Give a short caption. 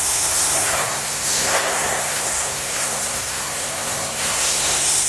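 High-pressure hydrojetter (about 4,000 PSI, 12 gallons a minute) hissing as its nozzle sprays water through a drain pipe.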